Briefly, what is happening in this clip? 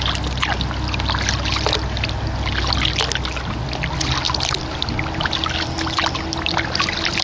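Kayak paddle strokes: the blades dip and splash.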